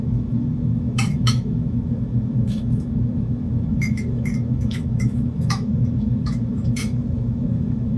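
Eating sounds at a plate: scattered sharp clicks and a few light clinks, over a steady low hum.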